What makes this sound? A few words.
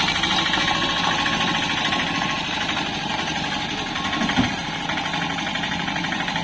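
autorickshaw engine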